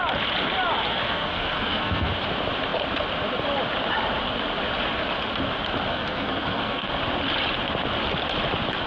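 Shallow river water rushing through a logjam of fallen trees, a steady wash, with a few light knocks along the way.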